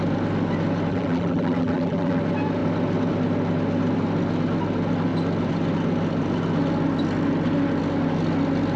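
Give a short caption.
Caterpillar D6 crawler dozer's diesel engine running steadily as the dozer is driven, heard from the operator's seat.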